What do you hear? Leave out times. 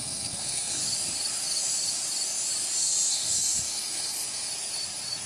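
Steady high-pitched insect chorus with a pulsing chirp.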